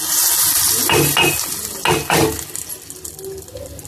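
Hot-oil tempering of mustard seeds and curry leaves sizzling as it hits the buttermilk curry, the hiss dying away within about a second. Then four sharp metal clinks of the small pan against the steel pot.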